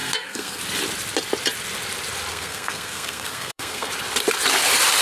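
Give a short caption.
Curry paste and sliced garlic sizzling in hot oil in an aluminium pot, stirred with a metal spoon that scrapes and taps against the pot.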